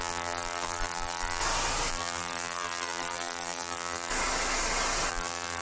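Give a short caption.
Self-service dog-wash blower dryer running steadily, its nozzle pressed into a wet dog's fur: an even, unbroken rush of air with a strong hiss.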